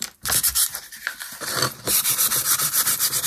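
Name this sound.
sanding pad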